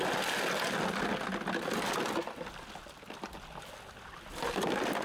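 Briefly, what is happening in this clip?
People in waders sloshing and splashing through shallow water as they wade, the splashing coming in several louder swells.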